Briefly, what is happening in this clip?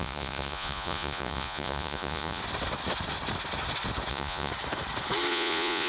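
Union Pacific 844's chime steam whistle blowing several tones at once in four blasts, long, long, short, long: the grade-crossing signal. Under and around it runs a steady rumble of road and wind noise from the car pacing the train.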